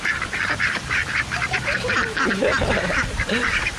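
A flock of domestic ducks quacking and chattering close by, a constant busy chorus of short overlapping calls, as they crowd in begging for food.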